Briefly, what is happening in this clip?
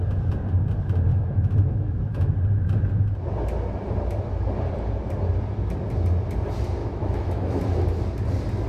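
Passenger train running on the rails, heard from aboard: a steady low rumble from the wheels and track, with frequent light clicks and rattles.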